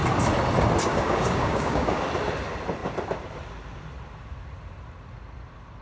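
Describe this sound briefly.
Diesel multiple-unit passenger train passing over a level crossing.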